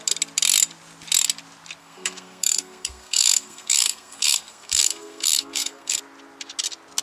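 Hand ratchet clicking in quick bursts, about two a second, as it tightens the connecting-rod bearing cap bolts, a little on one bolt and then the other.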